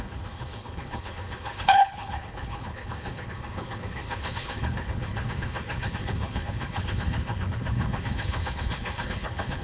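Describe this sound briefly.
Steam locomotive gives two short whistle toots.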